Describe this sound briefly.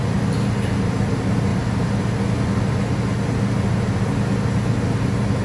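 Steady low hum of workshop machinery running, even in loudness throughout.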